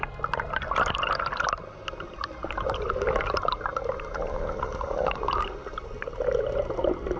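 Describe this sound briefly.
Underwater camera audio: water gurgling and rushing around the camera housing as the diver swims, with scattered sharp clicks throughout.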